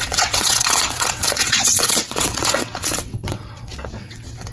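Foil Pokémon booster pack wrapper crinkling and tearing open by hand. The crinkling stops about three seconds in, leaving faint rustling.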